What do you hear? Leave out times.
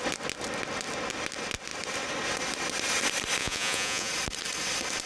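Pencil firework burning: the steady hiss of its spark jet, with many sharp crackling pops scattered irregularly throughout.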